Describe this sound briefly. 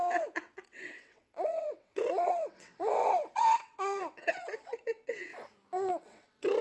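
Young baby laughing and cooing.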